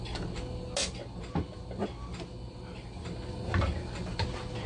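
Handling knocks from a dialysis machine blood pump module being turned over on a desk: a sharp click about a second in, a few light taps, and a dull knock near four seconds, over a faint steady hum.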